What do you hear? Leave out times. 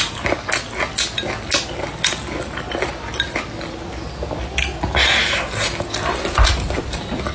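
Wooden chopsticks clicking and scraping against a ceramic bowl in many short, irregular taps, mixed with close-up chewing.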